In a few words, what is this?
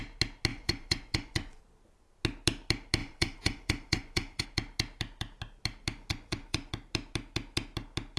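leather beveler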